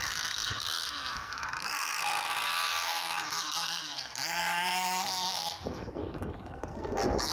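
Two-stroke petrol engine of a Rovan Baja 1/5-scale RC buggy revving up and down as it is driven. It holds high revs for a few seconds, then drops away about five and a half seconds in.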